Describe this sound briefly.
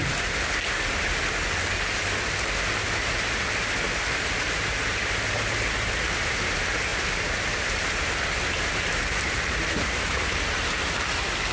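Steady light rain falling, an even hiss.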